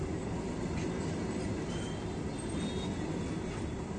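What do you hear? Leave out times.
Freight train's steel hopper wagons rolling past close by: a steady loud rumble of wheels on the rails.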